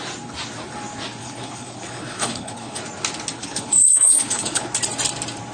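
A pet parrot gives a brief, high chirp about four seconds in, amid scattered clicks and rustles.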